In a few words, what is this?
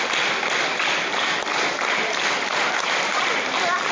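applause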